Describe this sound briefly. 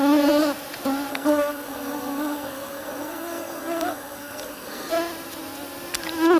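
Mosquitoes whining close to the microphone, the buzz swelling and fading again and again as they fly past.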